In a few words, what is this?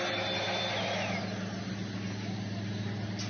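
electric blower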